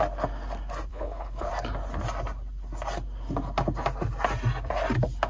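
Braided rope rubbing and sliding through hands and against itself as an Alpine butterfly loop knot is pulled tight and dressed: faint, uneven rubbing and scraping with a few small ticks.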